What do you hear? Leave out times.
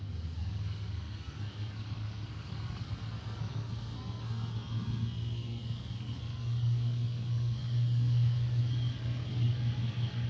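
Road traffic.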